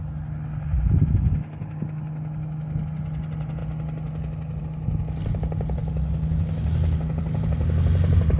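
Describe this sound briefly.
Hiller UH-12 helicopter approaching and coming in low.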